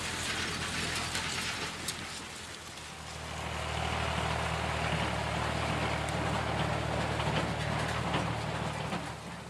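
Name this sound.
tractor engine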